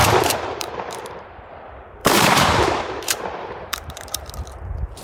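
Two shots from a Mossberg 590S 12-gauge pump shotgun firing 2¾-inch 00 buckshot, about two and a half seconds apart, each loud report trailing off over about a second. Short clacks of the pump action being racked follow each shot.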